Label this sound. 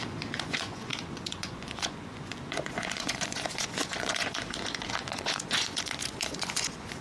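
plastic bag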